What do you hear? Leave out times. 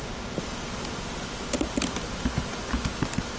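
Computer keyboard being typed on in short, irregular bursts of key clicks, over a steady background hum.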